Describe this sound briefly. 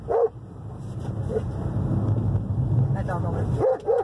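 A Doberman barks with its head out of the open rear window of a moving car.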